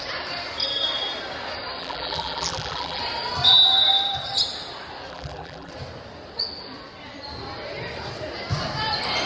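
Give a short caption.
Volleyball rally on an indoor hardwood court: the ball is struck by hand and thuds off arms and the floor several times, with brief sneaker squeaks on the court. Players call out and spectators talk, echoing in the large gym.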